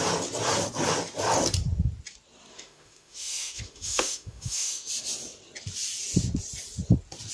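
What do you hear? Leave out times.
A rubber brayer rolled back and forth through wet paint on a desk mat, a sticky rubbing sound in quick repeated strokes.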